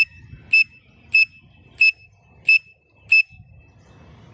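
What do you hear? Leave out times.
A pen cap blown like a whistle to imitate a grey francolin (teetar) call.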